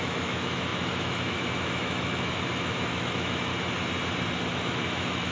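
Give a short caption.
Isuzu boom truck's diesel engine running at a steady fast idle, about 1,300 rpm, heard from inside the cab.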